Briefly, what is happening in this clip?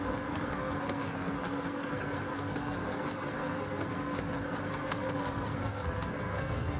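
Garden shredder running steadily while branches are fed in, with occasional crackles and clicks as they are chewed.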